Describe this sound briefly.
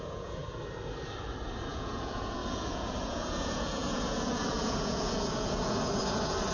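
Embraer E-Jet regional airliner on landing approach passing low overhead, its twin turbofan engines giving a steady jet rush that grows louder as it nears, with tones sliding in pitch.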